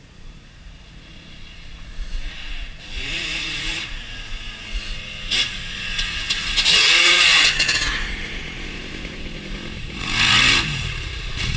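Dirt bike engines revving as riders pass, over a low steady engine hum. The loudest pass comes about halfway through, with a quick rise and fall in pitch, and another bike goes by near the end.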